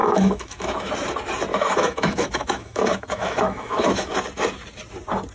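Small handling noises as a two-blade trapper pocketknife is set into its metal display tin: light clicks, taps and rubs of fingers, knife and tin. The loudest cluster falls in the first half-second, then soft irregular ticks and scrapes follow.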